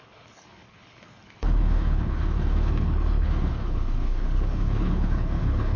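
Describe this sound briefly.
Three faint, short high chirps over a quiet background.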